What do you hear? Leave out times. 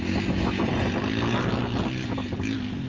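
Polaris Outlaw 525 quad's KTM single-cylinder four-stroke engine revving under way, its pitch climbing and dropping over and over as the rider accelerates and backs off.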